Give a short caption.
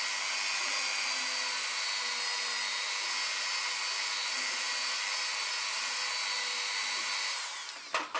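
Dremel rotary tool spinning a felt polishing wheel against a metal brake caliper piston, a steady high whine while it polishes off dirt.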